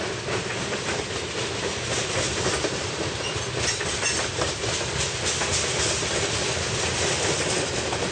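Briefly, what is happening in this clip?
Freight train tank cars and covered hopper cars rolling past at speed: a steady rumble of steel wheels on rail with a continuous run of clicks from the wheels.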